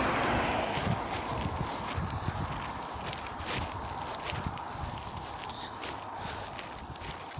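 Footsteps on concrete paving blocks, walking at about two steps a second, each step a hard clip. A broad rushing noise swells about half a second in, then fades under the steps.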